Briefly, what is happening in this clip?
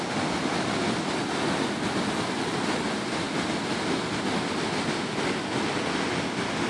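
Large waterfall: a steady, loud rush of white water plunging over the brink into the pool below.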